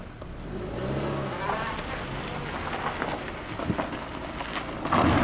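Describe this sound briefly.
A car driving off across a dirt lot: its engine running and its tyres crunching over dirt and gravel.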